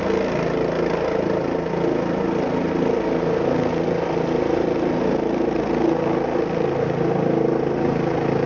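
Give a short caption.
Helicopter in flight, heard from inside the cabin: a steady, loud drone of engine and rotor with several fixed humming tones.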